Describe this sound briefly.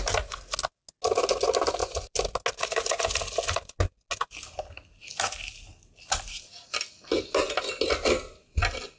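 Plastic and sheet-metal parts of an Xbox One S being handled and fitted back together: irregular clicks, knocks and clatter.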